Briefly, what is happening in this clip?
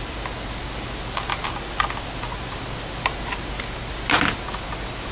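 Scattered light clicks and taps of pliers and wire against a metal amplifier chassis as twisted heater wiring is pressed into place.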